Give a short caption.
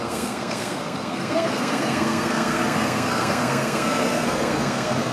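Steady city street noise: a double-decker bus running close by amid traffic, with indistinct voices of passers-by.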